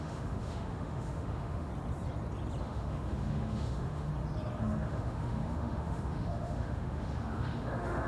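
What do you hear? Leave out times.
A steady low rumbling drone with faint humming tones in it. It is an unexplained noise that seems to come from one direction.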